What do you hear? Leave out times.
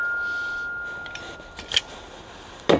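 A metallic ring fading away after a 9mm shot fired just before.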